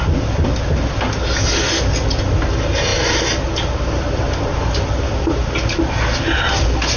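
Two people eating instant ramen noodles from paper cups with forks: two brief slurps, about one and a half seconds in and again about a second and a half later, amid light clicks and scrapes of the forks against the cups.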